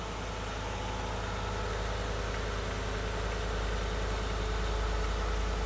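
V8 truck engine idling steadily with all eight cylinders firing.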